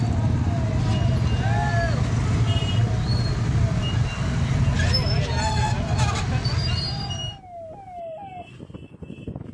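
Many motorcycles running together in a rally, with people shouting and horns beeping over the engines. About seven and a half seconds in, the sound cuts to a quieter stretch where a repeating, rising siren-like horn sounds.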